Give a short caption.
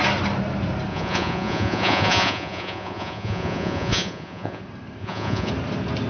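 Irregular metal clinks and knocks of hand tools working on a car's rear brake drum and hub, and of tools being picked up and set down on a concrete floor.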